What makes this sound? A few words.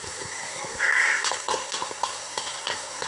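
wok stir-frying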